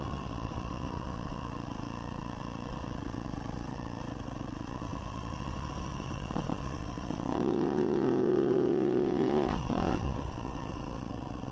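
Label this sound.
dirt bike engine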